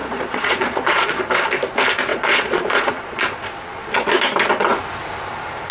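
Hand ratchet clicking in short strokes, with metal scrapes, as the stubborn bolts holding the recoil starter and top cover on a Honda GCV160 mower engine are worked loose. A single sharper click comes near the end.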